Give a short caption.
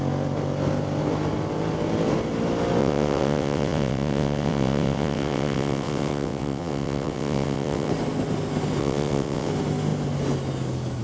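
Motorcycle engine at track pace, revving up through the gears with sudden drops in pitch at the shifts.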